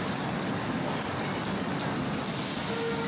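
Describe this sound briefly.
Steady outdoor city ambience.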